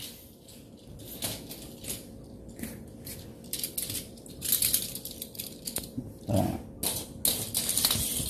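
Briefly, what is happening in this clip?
A small toy on a string scraping and rattling across a laminate floor as it is dragged and swung round.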